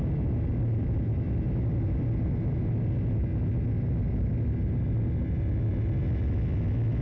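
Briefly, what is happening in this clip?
Boeing 737 jet engines at takeoff thrust, heard from inside the cabin during the takeoff roll: a loud, steady roar with a faint high whine running through it.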